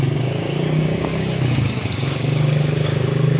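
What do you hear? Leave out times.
A motor engine running steadily with a low hum.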